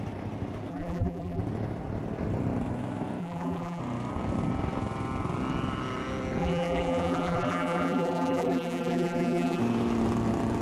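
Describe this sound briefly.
Radio-controlled Extra 330L aerobatic plane flying, its motor and propeller droning. The pitch rises and falls with throttle changes and passes.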